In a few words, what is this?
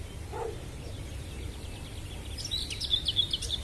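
bird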